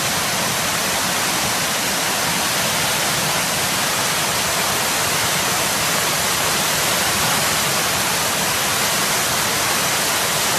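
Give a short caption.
Flood-swollen river rushing, a steady wash of turbulent runoff water with the river running high after heavy overnight rain.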